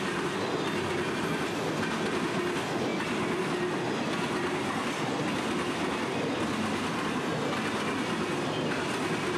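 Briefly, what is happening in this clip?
Empty welded-rail train's steel-wheeled flatcars rolling past close by: a steady, loud rumble and clatter of wheels on the rails.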